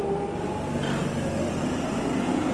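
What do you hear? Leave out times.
London Underground Jubilee line 1996 Tube Stock train pulling out and accelerating away, its traction motors whining in several slowly rising tones over a steady drone. A few short clicks come from the wheels over the track.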